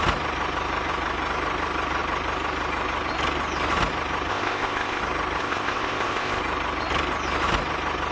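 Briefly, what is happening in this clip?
Steady engine-like running sound for a toy mini tractor.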